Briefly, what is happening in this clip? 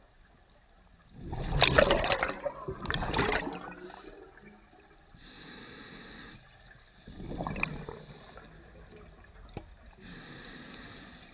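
Scuba diver breathing through a regulator underwater: quieter hissing breaths in, broken several times by loud bursts of exhaled bubbles.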